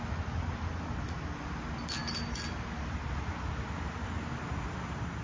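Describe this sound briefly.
Steady low background rumble.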